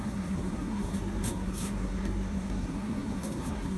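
Pencil lead scratching faintly on watercolour paper in a few short sketching strokes, about a second in and again near the end, over a low steady hum.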